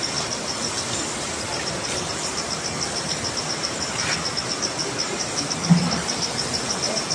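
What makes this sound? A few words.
insects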